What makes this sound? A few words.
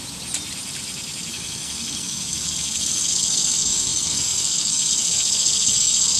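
insects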